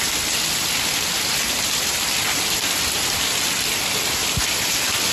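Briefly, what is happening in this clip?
Steady rain falling on wet ground.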